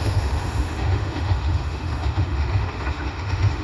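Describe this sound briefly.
Locomotive-hauled passenger train running on the line at a distance, a steady noise under irregular low rumbling.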